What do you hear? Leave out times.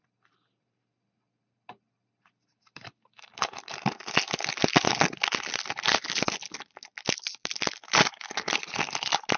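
A Yu-Gi-Oh! Star Pack foil booster wrapper being torn open and crinkled by hand.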